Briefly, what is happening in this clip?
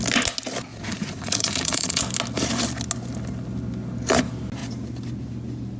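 Thick pink slime being squeezed and kneaded by hand, giving a dense run of sharp crackling pops and squishes.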